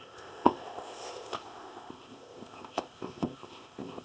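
Cap being opened on a white plastic water jug and the jug handled: a few light plastic clicks and knocks amid soft rustling.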